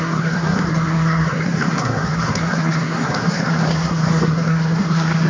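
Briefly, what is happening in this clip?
Swimming-pool water trickling, over a steady low hum, with scattered faint clicks.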